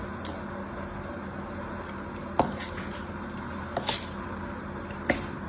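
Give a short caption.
A small blade carving a bar of soap.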